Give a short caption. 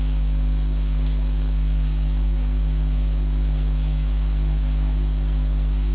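Steady low electrical mains hum with a buzzy edge, unchanging throughout, with a few faint ticks.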